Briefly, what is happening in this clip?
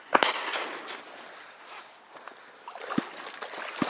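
Ducks quacking in short, scattered calls.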